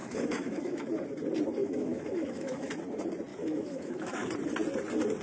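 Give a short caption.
Domestic pigeons cooing, several voices overlapping into a continuous low, wavering coo with no break.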